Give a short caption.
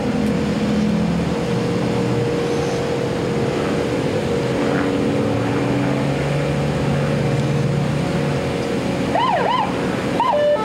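Boat engines running steadily with water and wind noise.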